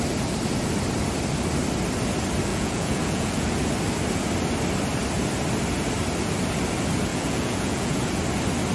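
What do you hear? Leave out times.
Steady rush of river water pouring over a weir, an even noise with no rhythm.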